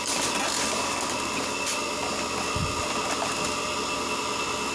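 Epson L360 inkjet printer starting up at power-on with its replacement power supply, its mechanism running quietly with a few light clicks and a soft knock about three seconds in.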